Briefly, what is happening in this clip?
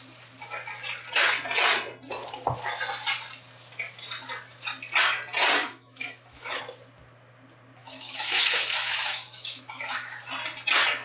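Foil packs of Panini Prizm trading cards being torn open and handled: the wrappers crinkle and rip in repeated, irregular bursts, and the cards rustle as they are slid out.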